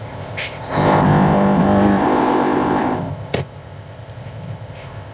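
A vehicle engine revs up for about two seconds, holds, then drops back to a low idle, with a sharp click soon after.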